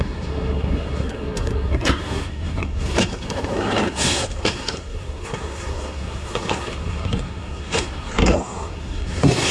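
Scattered sharp knocks and rattles of folded metal pop-up canopy frames in fabric carry bags being handled, carried and lifted into a pickup truck bed. The loudest knock comes near the end. All of it sits over a low steady rumble.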